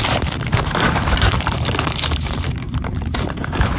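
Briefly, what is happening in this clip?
Clear plastic bags crinkling and rustling as they are handled, in irregular stretches with short pauses.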